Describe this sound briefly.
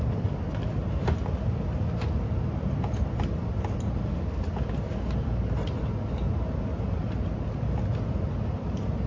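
Sparse metallic clicks and clinks of a cassette deck's tape transport and chassis parts being handled and fitted together, with a few sharper knocks scattered through, over a steady low background rumble.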